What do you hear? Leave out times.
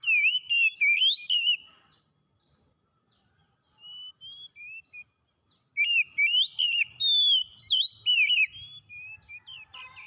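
Oriental magpie-robin singing loud phrases of rapid, varied whistles and chirps, in about five bursts with short pauses between them.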